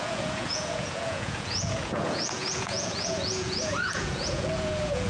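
Birds chirping, with a quick run of about six rising chirps a little past the middle.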